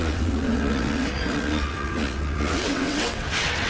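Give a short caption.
Snowmobile engine revving, its pitch rising and falling again and again.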